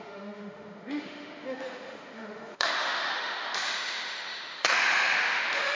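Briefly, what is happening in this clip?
Rallies of paleta cuir (Basque pelota with a leather ball and wooden bats): sharp cracks of the ball off the paletas and the court walls, each ringing out in the big hall's echo.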